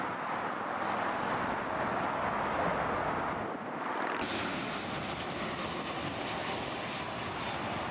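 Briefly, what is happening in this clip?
Jet engine noise from Boeing 737 airliners landing: a steady rushing roar from a jet on short final.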